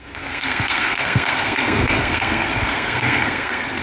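Audience applause in a large hall. Over the first two and a half seconds, sharp single claps stand out at about three a second, then the applause fades a little.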